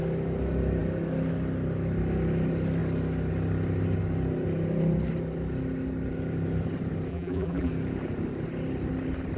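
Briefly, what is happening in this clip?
Jet boat engine running on the water, with wind buffeting the microphone and water rushing past.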